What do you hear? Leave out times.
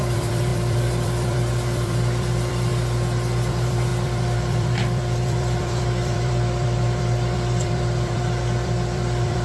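Laguna 14|12 bandsaw and its dust collector running steadily with nothing being cut: a low hum with a faint steady whine above it.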